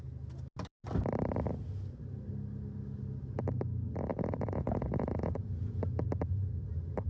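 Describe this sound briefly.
Steady low rumble overlaid by irregular bursts of rustling noise, typical of wind and handling on a handheld phone microphone as it moves along a street.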